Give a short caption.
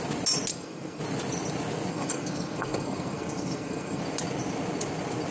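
Sporadic metallic clicks and clinks of hand tools and universal-joint parts handled at a steel bench vise.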